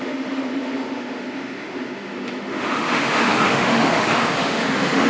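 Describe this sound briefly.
Analog Märklin H0 model train, a steam locomotive pulling a coach, rumbling and rattling along metal track. It grows louder as the locomotive passes close, dips.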